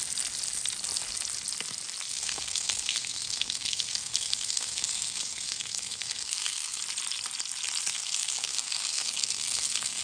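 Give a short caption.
Ribeye steak frying in butter in a stainless steel skillet.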